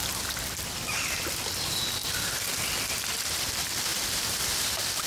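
Steady rain falling, with many individual drops ticking close by; it grows a little louder toward the end.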